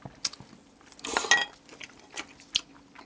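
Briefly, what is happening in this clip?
Chewing of rice and marinated crab, with chopsticks clicking and scraping against a ceramic rice bowl as rice is shovelled into the mouth. Short clicks come all through.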